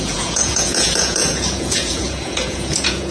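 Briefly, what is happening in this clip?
Metal spoon scraping and clinking against a blender cup and a glass jar as thick paste is scooped out.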